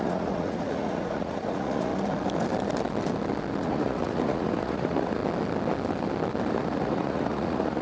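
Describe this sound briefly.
Airbus A320 jet engines and rolling noise heard from inside the passenger cabin during the takeoff roll: a steady, even rushing as the airliner accelerates down the runway.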